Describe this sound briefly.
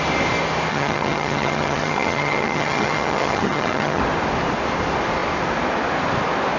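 Jet airliner engines running steadily, a wide rushing noise with a thin high whine and a low hum beneath it.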